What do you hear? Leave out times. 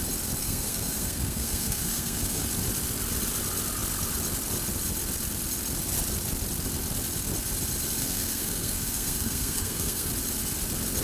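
Briggs & Stratton four-stroke single-cylinder kart engine running at racing speed, its pitch falling when the throttle comes off into corners and rising again on acceleration, over a steady rushing hiss.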